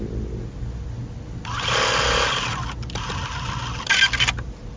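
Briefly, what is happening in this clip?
Computerized sewing machine stitching a seam through denim in two short runs.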